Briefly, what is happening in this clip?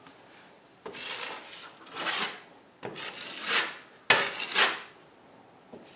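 Wide metal putty knife scraping and smoothing caulk over a drywall patch, in about six short strokes with pauses between them.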